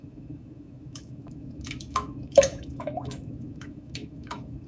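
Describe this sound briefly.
Chunks of raw meat dropped with tongs into a pot of water, landing with faint plops and small splashes, with light clicks from the tongs.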